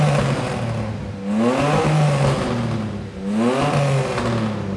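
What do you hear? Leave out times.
Nissan Cefiro A31's engine being revved hard again and again through its exhaust.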